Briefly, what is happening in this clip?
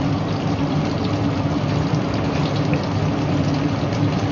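Pieces of hairtail fish frying in a pan of hot oil: a steady sizzle with occasional sharp pops from the oil, over a low steady hum.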